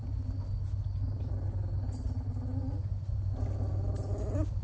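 Newborn Labrador puppies whimpering in their sleep: a few faint, drawn-out whines, each about a second long, over a steady low hum.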